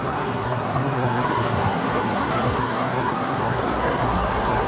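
Steady rushing noise with no distinct events, heaviest in the low and middle range, growing slightly louder about two seconds in.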